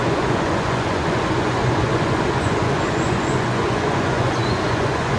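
Steady rushing of river water.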